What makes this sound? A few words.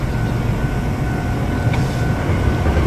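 train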